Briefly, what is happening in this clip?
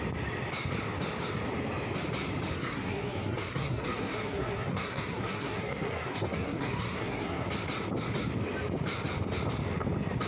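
An express train's passenger coaches running through the station at speed: a loud, steady rumble of wheels on rail with rapid clicks over the rail joints.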